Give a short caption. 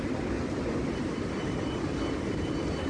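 A vehicle running steadily.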